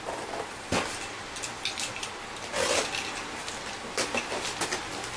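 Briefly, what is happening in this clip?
Cardboard shipping box being cut open with a box cutter and handled: irregular scrapes, crinkles and knocks.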